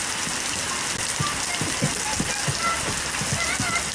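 Steady rain falling on wet pavement: an even hiss with fine pattering throughout.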